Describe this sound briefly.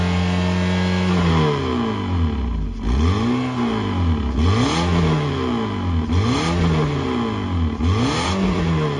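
Toyota 1NR-FE 1.3-litre four-cylinder engine free-revving in Park.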